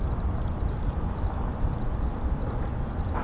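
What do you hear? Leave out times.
Night insects chirping in a steady, evenly pulsing rhythm over a low steady rumble.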